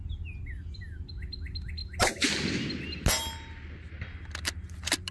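Rifle fire at the shooting line: two loud, sharp reports about a second apart, the first followed by a long rolling echo, then two fainter sharp ticks near the end. A bird chirps a quick run of short notes before the shots.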